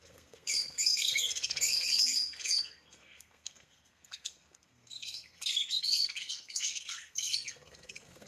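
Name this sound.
budgerigar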